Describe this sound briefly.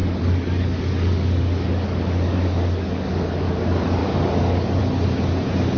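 Engines of a 1,000 hp 35-foot Fountain speedboat running steadily under way, a deep even drone, with wind and water rushing past the hull.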